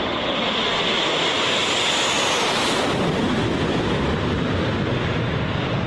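Six Blue Angels F/A-18 Super Hornet jets passing low overhead in formation: a loud jet roar that builds, with a high whine falling in pitch about two and a half seconds in as they go over, then a deeper rumble as they move away.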